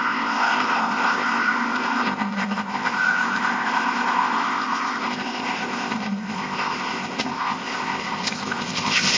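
A BMW E36 M3's straight-six engine under hard driving, heard from inside the cabin. Its pitch climbs and drops several times as the driver works the throttle and shifts gears.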